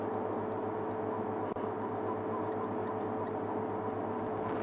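Game-drive vehicle's engine idling: a steady hum with a light, regular ticking.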